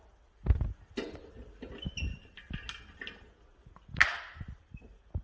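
A few sharp knocks and clicks of handling on a desk, with faint rustling between them; the loudest come about half a second in and about four seconds in.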